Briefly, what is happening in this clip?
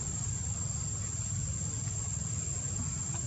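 Steady high-pitched drone of a forest insect chorus, over a low steady rumble.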